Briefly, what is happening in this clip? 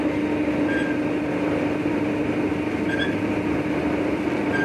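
Ship's anchor windlass running, the anchor chain rumbling steadily with a constant hum.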